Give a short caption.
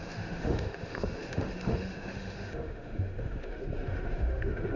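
Muffled water sloshing and gurgling picked up by a camera held underwater, rising and falling irregularly without a steady rhythm.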